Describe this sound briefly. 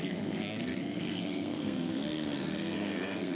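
Dirt-bike engines revving around a motocross track, several at once, their pitch repeatedly rising and falling as riders open and close the throttle.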